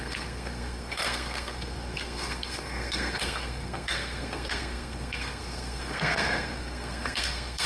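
Torque wrench on cylinder head bolts, giving irregular sharp metallic clicks, about one or two a second, as the bolts are brought to 11 foot-pounds in a crisscross sequence.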